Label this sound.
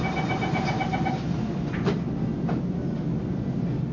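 train doors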